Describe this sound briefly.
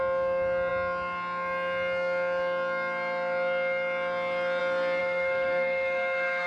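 ACA P-15 rotating electromechanical outdoor warning siren sounding a steady tone for its monthly test, the tone swelling and fading as the horn turns.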